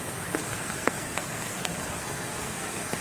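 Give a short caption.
Steady rain falling, a constant hiss with many small irregular drop ticks hitting close by.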